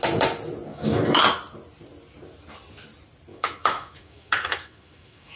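Semolina poured from a plastic cup into a plastic mesh sieve over a bowl. There are a few sharp taps and clinks as the cup knocks against the sieve, and a short rush of grain about a second in.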